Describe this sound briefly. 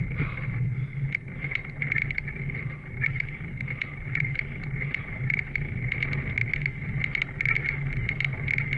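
Road bicycle rolling over rough, gravelly asphalt.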